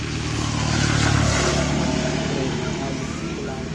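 Low engine hum of a passing motor vehicle, swelling about a second in and then slowly fading, with faint voices in the background.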